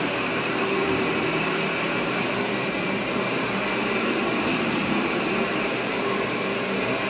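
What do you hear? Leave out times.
Workhorse upright vacuum cleaner running steadily as it is pushed back and forth over carpet, a continuous motor and suction noise with a steady hum.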